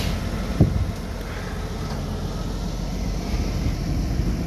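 Steady low rumble of the tow truck's engine running, with wind on the microphone and a single knock about a second in.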